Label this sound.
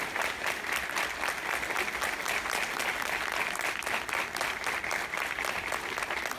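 applause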